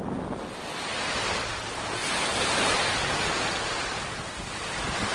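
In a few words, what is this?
ocean waves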